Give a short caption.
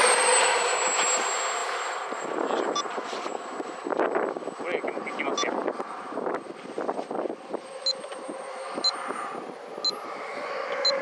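Radio-controlled MiG-29 model jet running.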